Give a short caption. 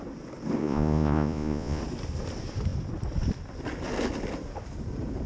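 Wind rushing over an action camera's microphone during a fast descent of a groomed ski run.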